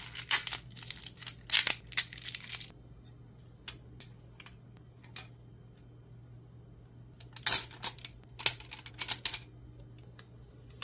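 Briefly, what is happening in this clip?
Packaging of a graphics card being torn, crinkled and handled in quick, irregular bursts.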